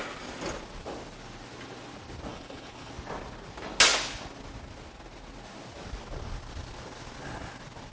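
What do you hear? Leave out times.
Sharp metal clanks and knocks as a steel transmission-mount bracket is worked loose and pulled out from under a car.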